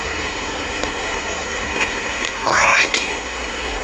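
Steady outdoor background hiss, with a few light clicks and one brief whisper about three seconds in.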